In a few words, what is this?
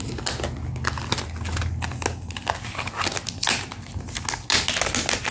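packaging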